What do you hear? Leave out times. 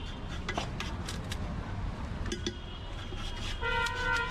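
Vehicle horns honking in street traffic.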